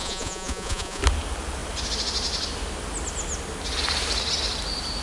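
Small songbirds singing in woodland: high, thin phrases of quick falling chirps and short trills repeating every second or two. There is a single sharp click about half a second in, and a low steady rumble underneath.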